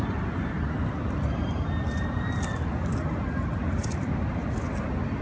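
Steady low outdoor rumble, with faint high ticks through the middle and a faint thin whistle about one to two seconds in.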